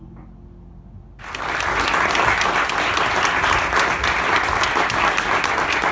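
A held sung note fades out, then after a short hush a theatre audience breaks into applause about a second in, loud steady clapping.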